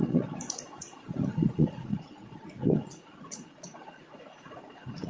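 Hands knotting macrame cord, making irregular soft rubbing and handling thuds with a few light, sharp clicks scattered among them.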